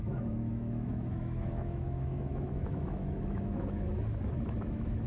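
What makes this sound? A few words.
car engine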